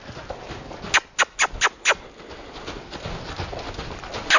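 A quick run of five sharp clicks about a second in, spaced about a quarter second apart, and one more near the end.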